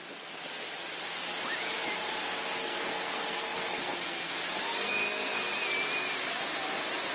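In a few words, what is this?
boat wake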